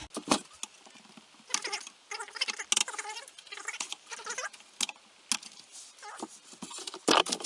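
Hard plastic heater box of a VW Golf Mk2 being handled and turned over on a workbench: an irregular run of clicks, knocks and short scrapes of plastic parts, the loudest cluster about seven seconds in.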